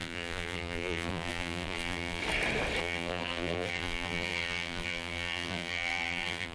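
Small ice-fishing reel being cranked, a light whirring in spells with small clicks, as a hooked fish is reeled up through the ice hole; rustle of winter clothing and gloves.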